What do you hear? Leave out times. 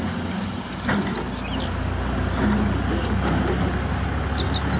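Heavy diesel engines running steadily as a hydraulic excavator works, with truck engines idling alongside.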